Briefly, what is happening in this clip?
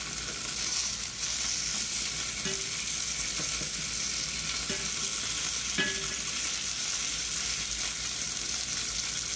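Salmon croquettes sizzling as they fry in a cast iron skillet, with a few brief scrapes of a metal spatula and tongs in the pan as they are turned.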